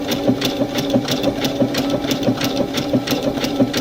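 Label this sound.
sewing machine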